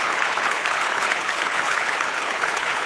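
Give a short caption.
Audience applauding in a large lecture hall.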